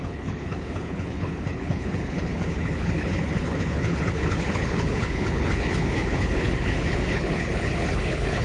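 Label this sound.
diesel locomotive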